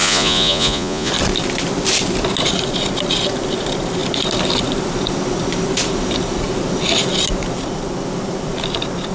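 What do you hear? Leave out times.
Twigs and leaves rustling and snapping in scattered sharp clicks as gloved hands work through the branches around a wild honeybee nest. A steady hum of honeybees runs underneath.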